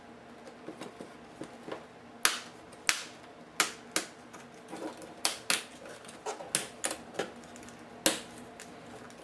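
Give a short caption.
Plastic snap clips of an Acer Aspire One netbook's LCD bezel clicking and snapping as the bezel is pried away from the screen lid by hand.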